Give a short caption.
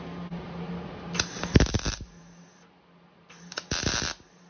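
MIG welder laying short stitch welds along a sheet-steel patch seam on a car's tail panel.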